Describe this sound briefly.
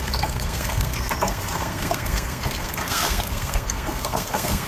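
Wind rumbling on the microphone, with scattered light ticks and taps.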